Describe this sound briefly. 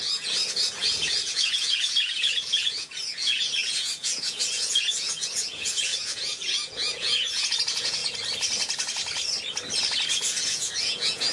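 A flock of caged budgerigars chattering continuously, a dense mix of many high warbling and chirping calls overlapping without a break.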